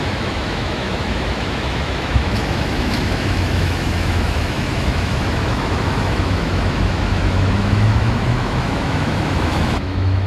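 Town street traffic: cars driving along the road, heard as a steady wash of tyre and engine noise with a low rumble. The hiss thins abruptly about nine and a half seconds in.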